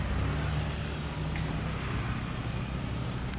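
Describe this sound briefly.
City street traffic: the steady hum of motorbike, scooter and car engines close by.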